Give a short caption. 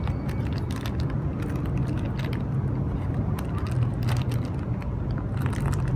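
Steady low background hum with many scattered light clicks and ticks; no meowing.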